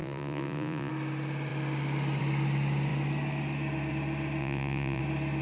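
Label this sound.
excavator engine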